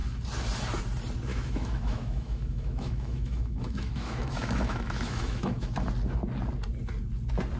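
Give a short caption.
Soap-soaked sponges being squeezed and wrung by hand in a basin of thick suds: irregular wet squelches and foamy crackling, over a steady low hum.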